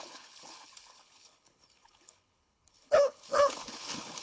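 A dog barks twice in quick succession about three seconds in, loud and close, with dogs splashing through shallow stream water before and after the barks.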